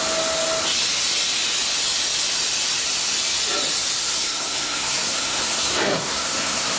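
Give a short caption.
ÖBB class 298 narrow-gauge steam locomotive getting under way.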